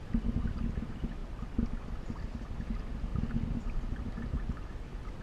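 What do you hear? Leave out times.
Shallow brook water trickling and splashing with small drips and clicks as someone wades along it, with a few dull low thumps at irregular moments.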